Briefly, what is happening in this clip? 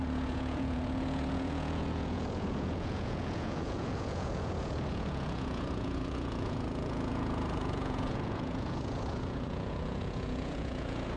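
Single-cylinder four-stroke Honda GX-clone kart engine at racing speed, its note repeatedly climbing as it pulls along a straight and dropping off into a corner, heard from on board at close range.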